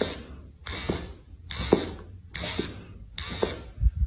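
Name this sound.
hair clippers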